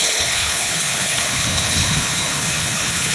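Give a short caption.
Electric angle grinder fitted with a chainsaw bar and chain, cutting through a wooden stump.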